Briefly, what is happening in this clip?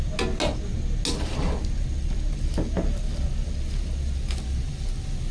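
Metal spatula stirring bean sprouts and tofu in a steel wok, scraping and knocking against the pan with a few sharp clacks.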